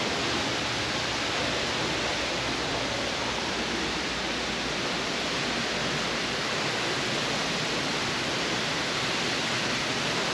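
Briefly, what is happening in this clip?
Steady rushing of water from an indoor waterfall pouring into a rock pond.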